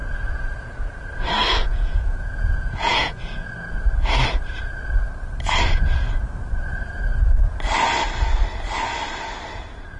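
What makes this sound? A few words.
breathing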